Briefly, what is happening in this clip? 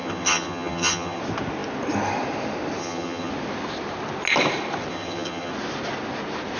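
About ten irregular clicks from a hand tool, typical of a ratchet, as a new hose clamp on the radiator hose is tightened.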